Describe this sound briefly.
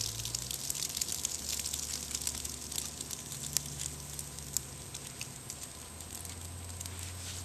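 Small wood campfire crackling with many irregular sharp pops, and fish fillets starting to sizzle on a pop can set over the flames.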